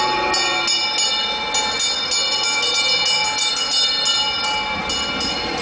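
Bells struck over and over in quick, uneven strokes, their tones ringing on and overlapping.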